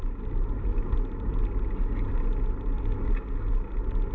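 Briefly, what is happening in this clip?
Steady low rumble of wind buffeting and road noise picked up by a camera on a moving bicycle.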